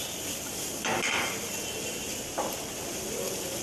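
Chopped onions, chilies and green peas sizzling in a nonstick frying pan over a gas flame as the pan is tossed. A loud clatter comes about a second in and a lighter knock a little before three seconds.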